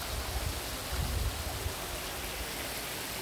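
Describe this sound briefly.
Waterfall: water pouring down a rock cliff in a steady, even rush.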